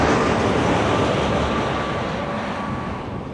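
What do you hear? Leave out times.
A passing vehicle.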